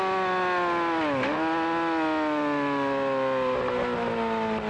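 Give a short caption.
Yamaha R6's inline-four engine through an Akrapovic full-system exhaust, run hard on track. The revs climb and fall repeatedly.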